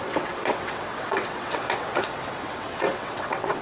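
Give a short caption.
Scattered light clicks and taps of a Phillips screwdriver and screws being worked out of a scooter's plastic body panels.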